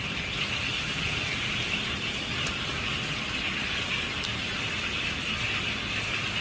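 Steady rushing background noise of a commercial kitchen, with a faint tap of a cleaver on a plastic cutting board about four and a half seconds in.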